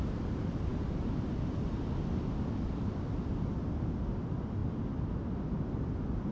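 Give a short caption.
Steady wind noise on the microphone over the wash of ocean surf, a constant low rush with no breaks.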